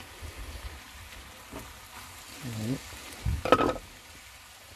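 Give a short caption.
Pork medallions and halved apples sizzling in oil in a frying pan on a portable gas stove.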